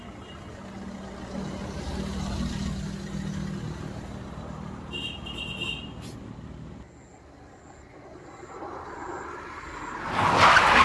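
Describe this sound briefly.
Car driving up a muddy dirt track, its engine running under load.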